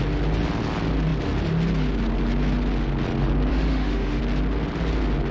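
Strong sea wind buffeting the microphone: a heavy low rumble with gusting hiss.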